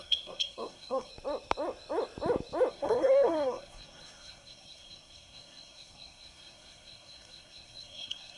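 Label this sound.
owl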